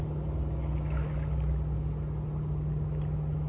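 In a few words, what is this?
motorboat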